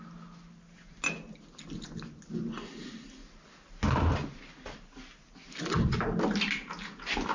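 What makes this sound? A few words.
hammer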